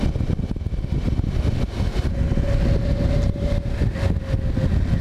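Kawasaki Versys 650 motorcycle riding at road speed: heavy wind rumble on the helmet camera's microphone, with the parallel-twin engine's steady running note showing through for a few seconds in the middle.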